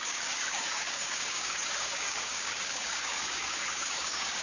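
Shallow woodland stream flowing over stones, a steady even rush of water.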